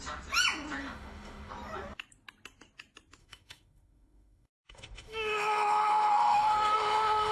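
A poodle puppy gives a short rising-and-falling yelp, then, after a few seconds of faint clicks, a loud, long, steady high cry held for about three seconds that drops away at the end.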